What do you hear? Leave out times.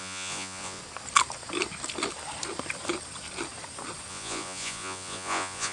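Several people eating with their hands, chewing and biting crispy flour-battered fried tilapia and raw vegetables such as cucumber, with many short sharp crunches scattered throughout.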